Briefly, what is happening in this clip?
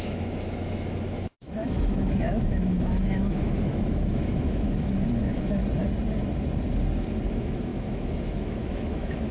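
Car cabin road and engine rumble while driving slowly through town streets, a steady low drone.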